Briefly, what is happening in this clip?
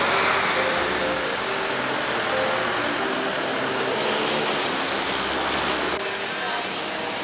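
Outdoor street ambience: motor traffic passing, the level swelling and easing as vehicles go by, with indistinct voices mixed in.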